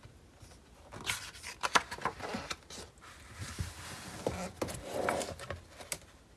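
Paper rustling and crackling as a page of a large picture book is turned, with a string of small clicks and rustles over a few seconds.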